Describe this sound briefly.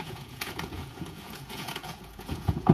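Plastic packaging film rustling and crinkling as plastic-wrapped exhaust link pipes are handled in a cardboard box, with scattered sharp crackles.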